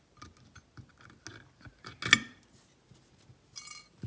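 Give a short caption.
Small metal lock parts clinking and clicking as a Kwikset SmartKey cylinder is taken apart with a hook pick over a brass parts tray: a scatter of sharp clinks.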